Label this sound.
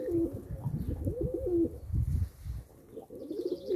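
pigeon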